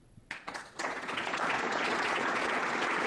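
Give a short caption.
An audience applauding. A few scattered claps come first.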